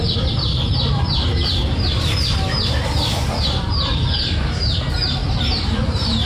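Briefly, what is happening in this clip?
Chickens calling in the background.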